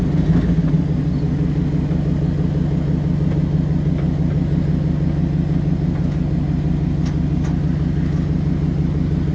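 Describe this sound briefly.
Dodge pickup truck's engine running at low speed as the truck crawls through soft beach sand in two-wheel drive, heard from inside the cab.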